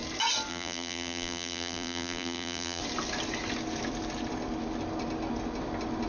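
Hot tempering oil with dried red chillies, fennel seeds and curry leaves poured into a pot of coconut-milk sodhi, sizzling with a hiss that fades away over a few seconds. Two metal clinks of the small pan against the pot at the start and about half a second in.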